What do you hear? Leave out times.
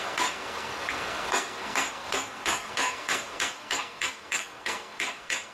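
Hammer tapping out the old oil pump from a 1969 VW Beetle's magnesium engine case.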